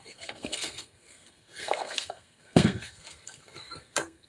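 Handling a paper bag of all-purpose flour: a few rustles and light knocks, then a thump about three seconds in, the loudest sound, as it is set down, and a sharp click shortly after.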